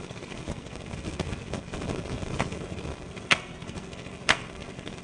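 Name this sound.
chainsaw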